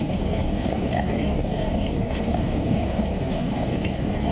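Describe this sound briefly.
Aeroprakt A22LS's Rotax 912 engine and propeller running at low power, with the wind rush heard inside the small cockpit.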